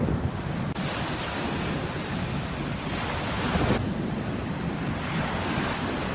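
Pacific surf breaking and washing up a sandy beach, a hiss that swells twice, over a low rumble of wind on the microphone.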